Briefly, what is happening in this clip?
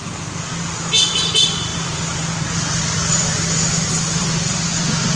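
A motor vehicle's engine hum running steadily and slowly growing louder.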